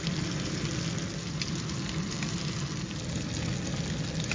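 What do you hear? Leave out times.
Shrimp sizzling in hot oil in a frying pan, a steady crackling sizzle.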